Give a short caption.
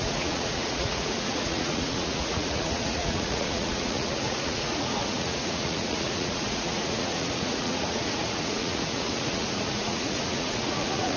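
Waterfall: a steady, loud rush of falling water that does not change.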